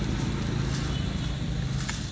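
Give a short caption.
Road traffic going by: a steady rumble of vehicle engines and tyres.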